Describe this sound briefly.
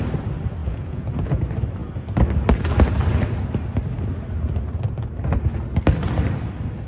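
Aerial fireworks display.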